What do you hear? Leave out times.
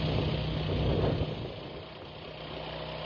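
AGROTK H15 mini excavator's engine running steadily.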